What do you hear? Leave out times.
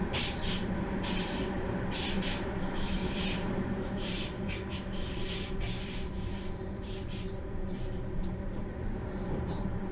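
Running noise heard from inside an electric freight locomotive's cab: a steady low rumble with a constant electrical hum, and frequent irregular clicks and scrapes from the wheels running over the track and points.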